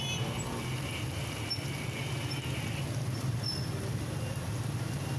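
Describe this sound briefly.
Street-stall ambience: a steady low rumble of traffic and engines under the hiss of samosas deep-frying in a large karahi of oil.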